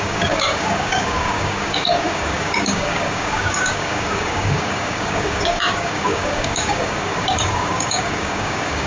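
Computer mouse clicking, about a dozen short clicks spread irregularly, the loudest about five and a half seconds in, over a faint steady hiss.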